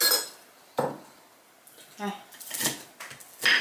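Chopsticks and a spoon knocking and scraping on ceramic plates and bowls while food is served at the table, as a few separate clinks, the loudest near the end.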